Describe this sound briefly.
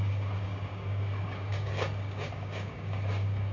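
Small electric concrete mixer running with a steady low hum that swells and eases, with scrapes and knocks now and then.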